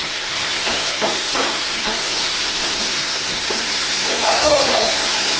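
Chicken pieces deep-frying in hot oil in a large aluminium pot: a steady sizzle with scattered pops and crackles. A brief pitched sound rises over it about four and a half seconds in.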